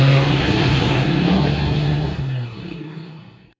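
Steady engine hum, fading out over the last second or so and cutting to silence just before the end.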